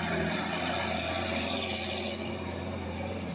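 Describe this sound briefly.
Traffic at a road bend.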